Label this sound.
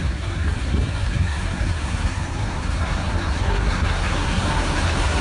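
tractor engine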